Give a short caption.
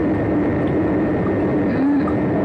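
Steady loud machine drone with a low hum underneath, even in level throughout.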